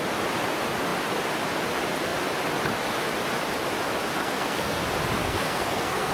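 Low surf breaking and washing up a sandy beach: a steady, even rush of water noise.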